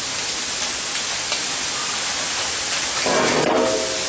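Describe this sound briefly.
Hammer blows on a wooden block driving a coil out of a microwave oven transformer's steel core: sharp knocks that ring briefly.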